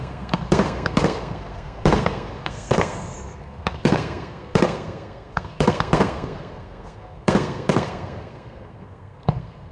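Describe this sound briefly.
Aerial fireworks display.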